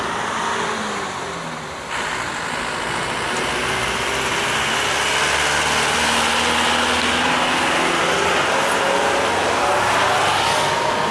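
Street traffic: engine and tyre noise of road vehicles passing close by, steady and fairly loud. It jumps up abruptly about one and a half seconds in and swells once more near the end as a vehicle goes past.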